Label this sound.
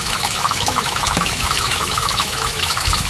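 hot spring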